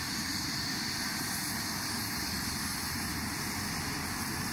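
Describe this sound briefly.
Eurocopter EC135 air ambulance helicopter running on the ground, its turbine engines and rotor making a steady, loud whine and rush.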